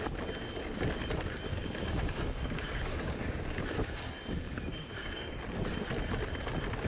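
Electric mountain bike rolling fast over a rocky dirt trail: a dense rumble of tyres on dirt with frequent rattles and clatter as the bike hits rocks. A faint steady high whine runs beneath.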